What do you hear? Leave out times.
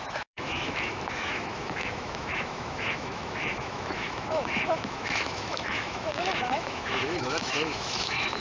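Ducks quacking in runs of short, repeated calls, with a steady background of light rain.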